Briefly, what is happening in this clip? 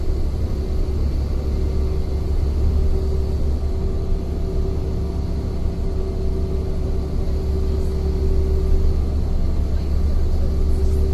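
City bus running at steady speed, heard from inside the passenger cabin: a loud low drone of engine and road noise, with a steady whine on top that drifts slightly in pitch.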